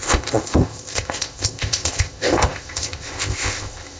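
Irregular light taps, clicks and rustling of hand work: a plastic squeegee being worked along adhesive film on a cabinet's drawer front.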